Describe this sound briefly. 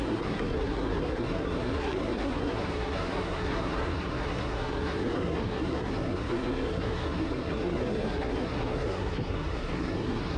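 Jeep Rubicon driving on a paved road: steady engine and road noise.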